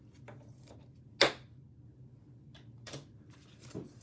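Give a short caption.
Foil wrapper of a Panini Illusions football card pack being torn open and crinkled.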